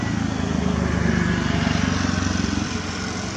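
A motor engine running steadily, swelling to its loudest about one and a half seconds in and then easing off.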